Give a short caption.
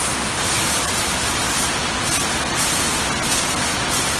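Dry grass rustling and crackling as it is handled.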